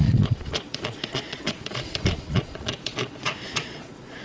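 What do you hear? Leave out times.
Irregular metal clicks and ticks as a locking nut is threaded down the shaft of a vintage Snap-On static wheel balancer against a cone spacer, with a few dull handling thumps.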